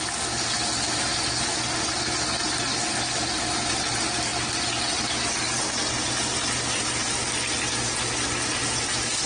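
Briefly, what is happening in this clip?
Chorizo frying in a pan.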